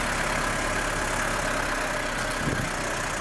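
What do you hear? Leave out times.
Vehicle engine running steadily while driving over a dry, cracked lake bed, with a continuous rush of tyre and ground noise.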